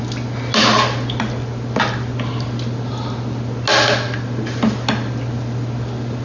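A metal spoon clinking against a large stainless steel pot while raw chicken pieces are stirred in water. There are two sharp clinks, about half a second in and about three and a half seconds in, with a few lighter taps between.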